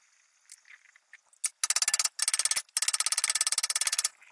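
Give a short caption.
Pneumatic air hammer in about a dozen short bursts of rapid metallic rattling against a hydraulic puller, driving at an axle rusted solid into its wheel hub.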